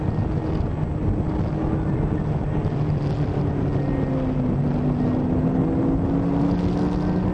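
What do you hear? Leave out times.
Car engine running under load, its note rising and falling slowly as the throttle changes.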